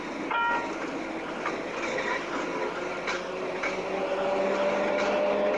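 Tram bell rung twice, then a tram running, its electric motor whine rising slowly in pitch over a growing rumble of wheels, with a few faint clicks.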